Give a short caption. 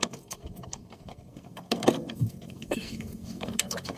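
A wrench working a rusty nut on a car's rear axle beam mounting: irregular metallic clicks and knocks of the tool on the fastener.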